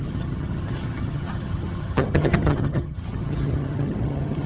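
Low rumble of wind on the microphone, with a short burst of knocks and rustling about two seconds in while a rubber tire is being handled in wet grass.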